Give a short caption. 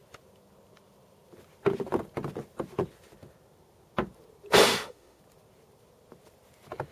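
Footsteps crunching in fresh snow.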